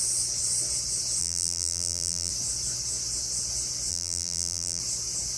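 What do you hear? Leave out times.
Insects chirping faintly in a high, steady trill that breaks into quick regular pulses, over a low steady hum.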